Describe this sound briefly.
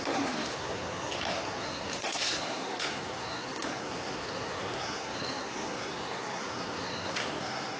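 Cardboard being handled and a steel square set on it while a line is marked with a pen: scattered taps, scrapes and rustles.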